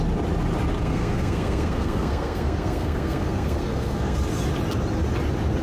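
Steady low rumble and hiss of the surroundings at a light-rail tram stop, with no single event standing out.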